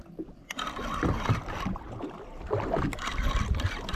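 Water sloshing against a small boat's hull with wind rumbling on the microphone, coming in uneven surges.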